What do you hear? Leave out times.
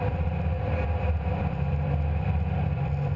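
Komatsu PC300 hydraulic excavator's diesel engine running steadily under working load, heard from inside the cab, with the pitch wavering slightly as the machine swings and dumps.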